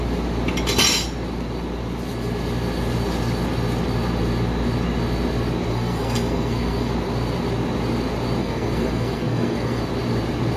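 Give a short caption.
Metal spatula scraping and tapping on a stainless-steel ice-roll cold plate.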